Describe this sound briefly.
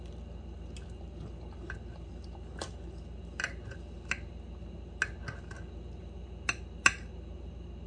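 Steel fork and knife clicking against a plate while cutting into a pan-fried chuck steak.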